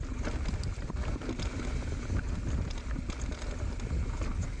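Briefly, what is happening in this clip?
Wind buffeting the microphone during a fast downhill mountain-bike ride, with a steady low rumble and scattered sharp knocks and rattles from bumps in the trail.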